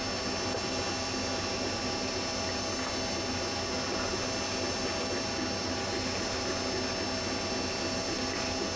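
A small motor's steady whirring drone, unchanging throughout, with a faint click about half a second in.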